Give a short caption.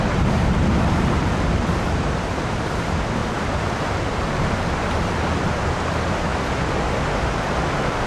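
Steady, unbroken rush of a tall waterfall, about 80 metres high, falling into a rocky river.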